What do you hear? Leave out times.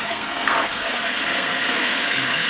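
Ice auger boring through lake ice.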